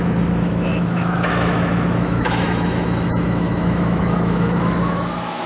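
A steady low mechanical hum, with a few faint clicks and knocks and a brief high thin whine in the middle; it fades down just before the end.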